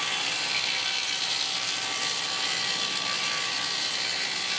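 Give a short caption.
Spindle moulder (wood shaper) running, its cutter shaping the edge of a wooden board fed along the fence: a steady machine whine over the noise of cutting wood.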